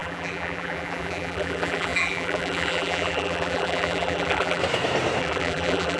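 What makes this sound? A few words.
passenger train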